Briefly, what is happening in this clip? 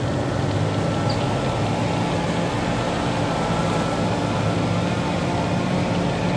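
Steady motor drone with a constant hum, even in level, and a few faint, very short high chirps.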